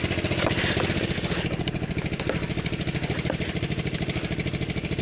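Small single-cylinder garden tractor engines running steadily with a rapid pulsing exhaust beat, with three short sharp clicks about a second, two and a half and three and a half seconds in.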